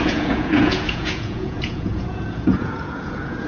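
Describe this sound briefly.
Kitchen drawer being opened and rummaged through.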